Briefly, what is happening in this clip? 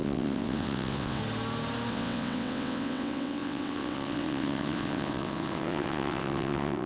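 Volvo race car engine under load on a hub dyno: it holds steady revs.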